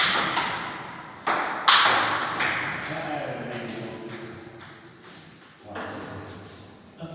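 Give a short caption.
Table tennis ball clicking back and forth off the bats and the table during rallies, in quick runs of sharp ticks, with people talking over it.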